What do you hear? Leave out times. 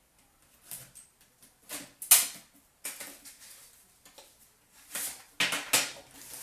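A cardboard card box and a metal card tin handled on a glass counter: irregular clicks, knocks and taps.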